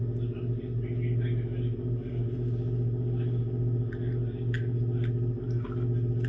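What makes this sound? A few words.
aerosol spray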